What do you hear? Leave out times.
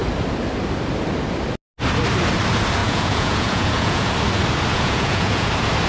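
Steady rushing of a mountain river over rocks.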